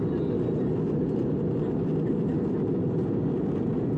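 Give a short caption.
Jet airliner cabin noise in flight: the steady low rush of engines and airflow heard from a window seat, unchanging throughout.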